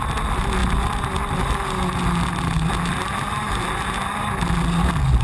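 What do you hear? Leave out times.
125 cc two-stroke KZ2 shifter kart engine running hard, heard from on board, its pitch rising and falling through the corners.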